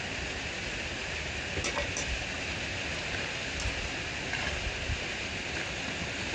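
Steady rush of flowing stream water, with a few faint clicks about one and a half and two seconds in.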